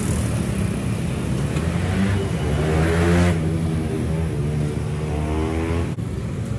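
A motorbike engine passing close by, over a steady rumble of street traffic. It grows louder and higher in pitch, is loudest about halfway through, then falls away lower.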